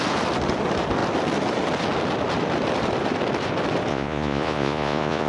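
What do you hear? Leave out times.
Wind buffeting the microphone of a moving motorcycle, a steady rushing noise, with the engine's low hum faintly underneath.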